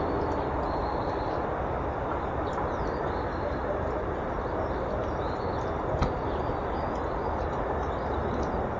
вулиця Шмідта, місто Костянтинівка, Donetsk Oblast, Украина - Животные в промзоне
Лай собак и другие интершумы
Звук:
Zoom H2n
Donetsk Oblast, Ukraine, 18 October